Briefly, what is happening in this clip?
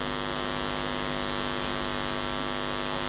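Steady electrical mains hum, a low buzz with many even overtones, unchanging throughout.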